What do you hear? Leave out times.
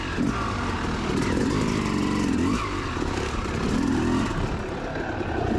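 Yamaha YZ250X two-stroke single-cylinder dirt bike engine revving up and falling back over and over as the throttle is worked on and off through tight woods single track.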